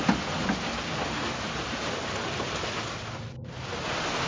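Heavy rain pouring steadily, with a couple of light knocks in the first second.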